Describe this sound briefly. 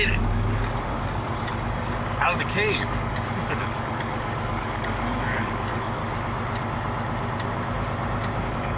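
Semi truck's diesel engine running, heard from inside the cab as the truck rolls slowly.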